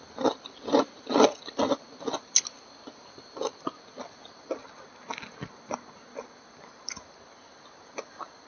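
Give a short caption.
Close-miked mukbang chewing of a handful of rice and crispy fried batter crumbs (kremesan).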